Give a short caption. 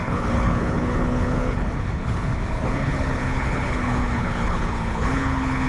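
A Husqvarna 250's single-cylinder engine running through an aftermarket R1M-style exhaust while being ridden.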